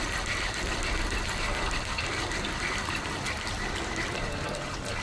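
Water splashing and sloshing at the surface as a hooked rudd is played in to the bank on a float rod, with scattered small splashes over a steady wash.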